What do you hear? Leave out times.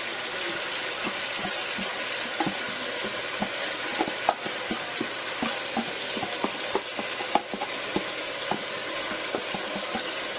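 Yogurt-marinated chicken pieces sizzling as they fry in hot oil with browned onions in a cooking pot, a steady frying hiss with scattered small pops and clicks.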